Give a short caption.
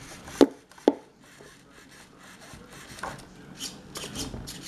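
Sharp knocks and taps from the servo-driven plastic legs of a robot cat striking a cardboard box, in irregular runs.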